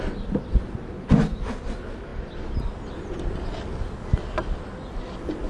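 Honeybee swarm buzzing under a steady rumble of wind on the microphone, with a few knocks as the swarm box is handled, the loudest about a second in.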